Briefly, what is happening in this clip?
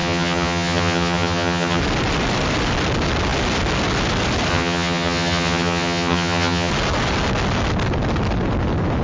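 Wind rushing over the microphone aboard a hydrofoil under way, over the low drone of its engine and hull.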